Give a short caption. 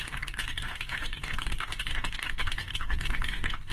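Fast, steady typing on a Hex 3cv2 custom mechanical keyboard with Cherry MX Clear tactile switches, mounted plateless, with GMK Norse keycaps.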